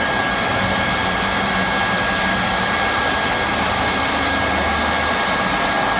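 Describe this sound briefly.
Handheld hot-air plastic welding gun running steadily: an even blower hiss with a thin, steady high whine.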